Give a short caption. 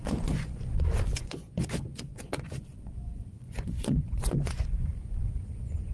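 Irregular sharp clicks and knocks over a low rumble.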